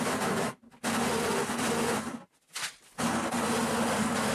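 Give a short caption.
An old electric jigsaw cutting through OSB board, its motor and blade labouring through the cut. The sawing runs in stretches, cut off abruptly half a dozen times.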